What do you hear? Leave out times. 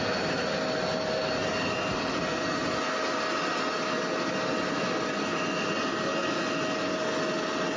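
Vax carpet washer's motor running steadily, a high even whine over a rush of suction air, as its hand tool is worked over stair carpet.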